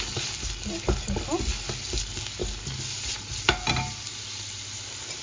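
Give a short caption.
Diced onions sizzling in oil in a stainless steel pot as they are sautéed to soften, stirred with a wooden spatula that scrapes along the pot's bottom. A few sharper knocks of the spatula against the pot.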